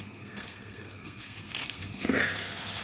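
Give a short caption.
Paper or tissue wrapping rustling and crinkling as it is peeled by hand off a small thermoelectric module.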